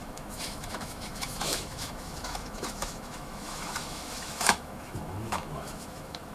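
Small cardboard box and its packaging being handled: the contents sliding out with light scrapes, taps and rustles, and a sharp click about four and a half seconds in.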